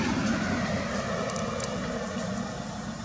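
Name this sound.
vehicle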